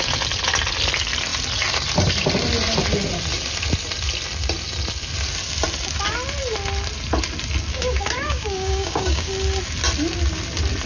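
Onion and green chillies sizzling in hot oil in a steel kadhai, stirred with a metal spatula that scrapes and clinks against the pan from time to time.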